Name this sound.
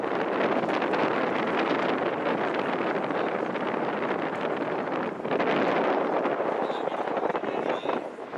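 wind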